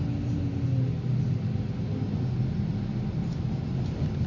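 City bus cabin noise while driving: a steady low engine and road rumble, with a low steady hum that fades out about a second in.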